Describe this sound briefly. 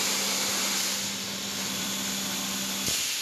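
Steam hissing from thermocol (expanded polystyrene) moulding machinery, over the steady hum of the plant running.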